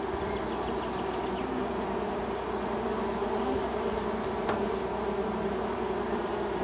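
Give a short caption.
Steady buzzing of many honey bees flying in and out of a hive entrance.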